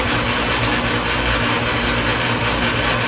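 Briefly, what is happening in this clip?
A steady mechanical hum with an even noise over it, unchanging throughout.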